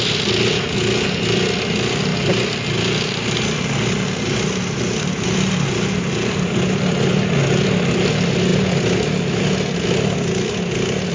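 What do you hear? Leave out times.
Toro snowthrower's small engine running steadily under load as it clears deep snow.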